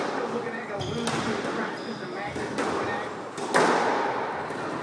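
Squash ball being struck by rackets and hitting the court walls during a rally: sharp cracks roughly every second and a half, each ringing off the walls of the enclosed court.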